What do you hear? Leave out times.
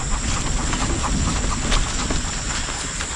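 A dog panting hard in a quick, even rhythm of short breaths.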